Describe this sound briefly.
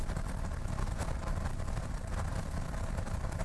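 Cabin sound of a Gillig transit bus cruising at highway speed: a steady low rumble of engine and road noise with a steady drone above it.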